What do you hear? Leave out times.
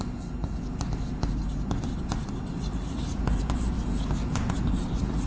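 Chalk writing on a blackboard: a run of short, irregular taps and scratches as characters are written, over a low steady hum.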